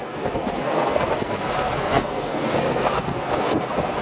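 Hurricane wind blowing across the microphone: a steady rushing noise that rises and falls slightly.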